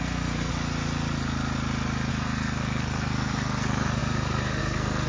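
Generac MegaForce 6500 portable generator's 13 hp engine running steadily, then dropping to a lower speed between about half a second and one and a half seconds in: the idle control idling it down once the electrical load is switched off.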